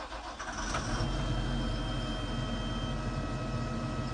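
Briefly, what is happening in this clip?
The diesel engine of a Hardi Alpha EVO 2 self-propelled sprayer starting, heard from inside the cab.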